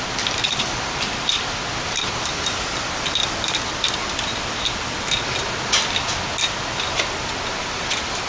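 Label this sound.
cat claws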